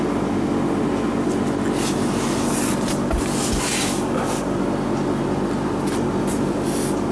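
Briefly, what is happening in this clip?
Steady low hum of a small electric fan running.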